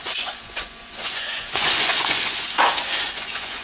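Nylon fabric rustling as a dry-sack food bag is pushed down into a backpack and the pack is handled, with a sharp click near the start and a short, louder swish of fabric a little before the end.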